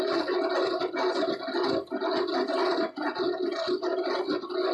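Steady drone of factory machinery running in a corrugated cardboard box workshop.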